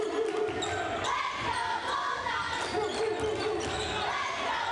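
Basketball bouncing on a hardwood gym floor during a game, among the noise of the crowd in the stands, with two long held shouts from spectators.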